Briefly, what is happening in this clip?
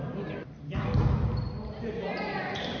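Volleyball rally in a gym hall: sharp, echoing hits of the ball.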